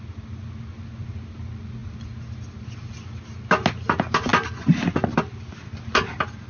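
Sharp clicks and light knocks of a wooden stick and a knife blade being handled against a stainless steel tray: a quick cluster about three and a half seconds in and one more a second or so later. A faint low hum underneath.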